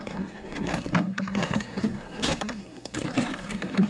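Footsteps crunching on loose broken rock, an uneven step every half second or so, with stones knocking together underfoot.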